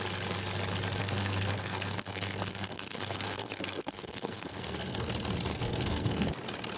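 A warbird's V-12 piston aero engine running steadily, a dense engine noise with a constant low drone underneath.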